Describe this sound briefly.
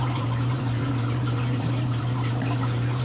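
Turtle-tank aquarium filter running.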